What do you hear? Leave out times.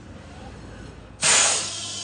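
Shop compressed-air hose inflating a newly mounted scooter tyre through its valve.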